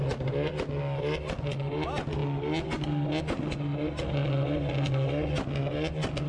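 Car engine held at steady revs on a flame-spitting exhaust tune, with sharp exhaust pops and bangs firing unevenly, several a second, over the engine's steady drone.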